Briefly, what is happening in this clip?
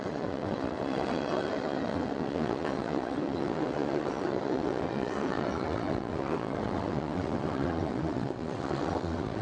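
Double-stack intermodal freight train of well cars rolling past at close range: a steady, loud rumble and rattle of steel wheels on the rails, with now and then a faint high squeal.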